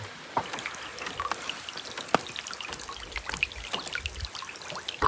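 Rain falling on a lake: a light hiss with many scattered, irregular ticks of single drops hitting the water.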